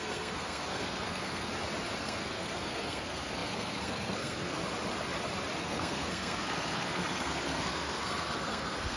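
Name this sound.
waterfall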